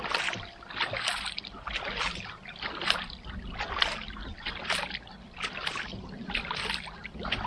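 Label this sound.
kayak paddle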